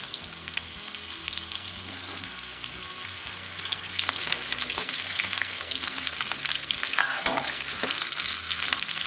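Raw mango slices frying in hot oil in a kadhai, sizzling and crackling as they are stirred; the sizzle gets louder about three and a half seconds in.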